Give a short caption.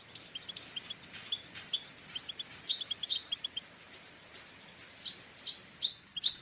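European goldfinch singing: a long run of fast, tinkling twitters and trills, broken by a few short pauses.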